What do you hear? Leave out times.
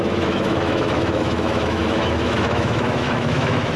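NH90 twin-turbine helicopter flying low overhead, a steady rotor and turbine rumble with a swirling phasing sweep as it passes over.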